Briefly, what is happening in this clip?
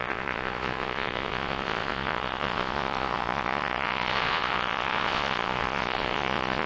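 Hunslet 0-6-0 tank engine No. 3781, a steam locomotive, working hard with its train. Its exhaust grows steadily louder as it approaches.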